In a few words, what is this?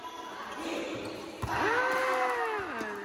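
volleyball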